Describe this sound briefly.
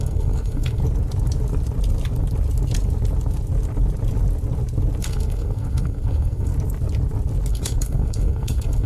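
Wood fire burning in a fireplace: a steady low rumble of flames, with irregular sharp crackles and pops from the burning logs, a few of them louder than the rest.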